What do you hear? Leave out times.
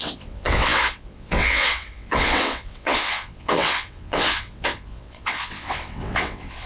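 High-heeled pumps scraping and grinding sawdust against a hard floor, with a bristle broom sweeping the sawdust.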